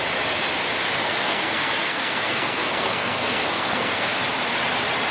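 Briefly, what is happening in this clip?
Norfolk Southern double-stack intermodal train rolling past, its container well cars making a steady wheel-on-rail rumble and rattle as the train slows.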